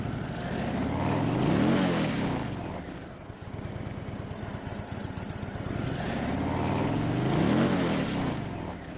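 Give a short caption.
2022 Indian Chieftain Limited's 116 cubic inch V-twin engine idling while the throttle is blipped.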